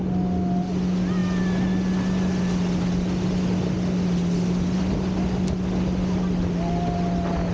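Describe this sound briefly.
Towing motorboat's engine running in a steady drone.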